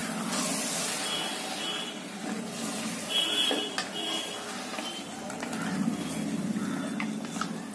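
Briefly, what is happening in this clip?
Marinated chicken pieces sizzling in the hot masala in an aluminium pressure cooker as a wooden spatula stirs and scrapes them around, with a few sharp knocks against the pot.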